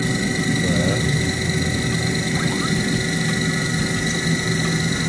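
Sherline milling machine spindle motor running free at speed with a steady high whine, the end mill spinning above the workpiece before the cut begins.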